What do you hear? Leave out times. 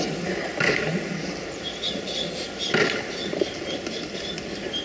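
Narrow-gauge steam locomotive 762.209 moving off at a crawl.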